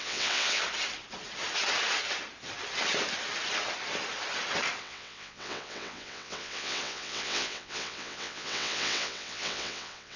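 Plastic bubble wrap and a plastic bag crinkling and rustling in irregular bursts as they are unwrapped by hand from a chainsaw.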